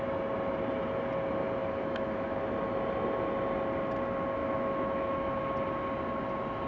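Steady jet whine over a constant rushing noise, typical of aircraft engines running around an airfield. A few high tones hold the same pitch throughout, with no surge or change in level.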